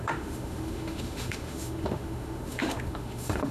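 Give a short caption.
Slices of lotus root and burdock being put by hand into a glass bowl of vinegar water.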